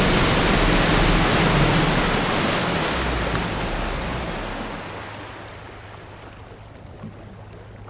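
Rushing wind and water from a boat running fast across the lake, with a low engine rumble. The rush fades gradually as the boat slows, the rumble drops out about halfway through, and a steady low engine hum carries on.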